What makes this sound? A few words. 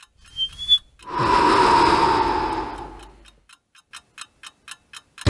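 clock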